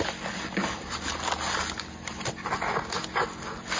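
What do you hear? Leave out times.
Paper being handled.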